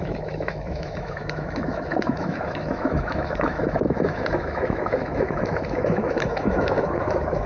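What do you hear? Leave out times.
Muffled underwater sound picked up by a submerged camera.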